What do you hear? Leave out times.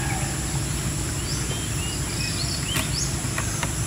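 Small birds chirping with many short rising calls over a steady high-pitched insect drone and a low steady hum.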